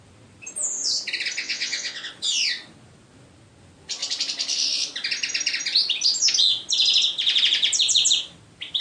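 European goldfinch singing: a high twittering phrase about half a second in, then after a short pause a longer run of rapid trills and chirps, ending with a few short notes.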